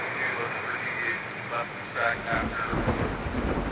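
Steady rain with a deep rolling thunder rumble that swells up from about halfway through.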